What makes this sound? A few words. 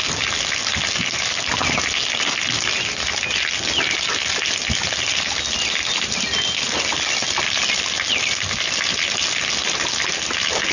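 water spray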